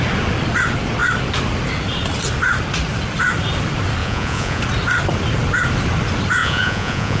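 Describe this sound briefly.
Crows cawing repeatedly in short, harsh calls, often two close together, over a steady low background rumble.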